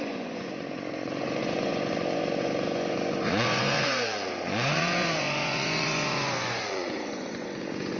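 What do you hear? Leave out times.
Two-stroke chainsaw engine running with no cutting load, revved up and down again and again in short blips of the throttle, with only brief steady stretches between.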